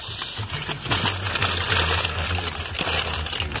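Paper takeout bag crinkling and rustling as it is handled, over a low steady rumble in the car.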